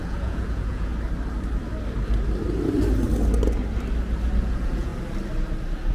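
Street traffic: a car's engine and tyres giving a low, steady rumble that swells about two and a half seconds in.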